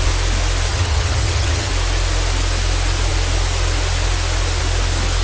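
Loud, steady static hiss across all pitches, with a low hum underneath: electrical noise on the livecam's audio feed.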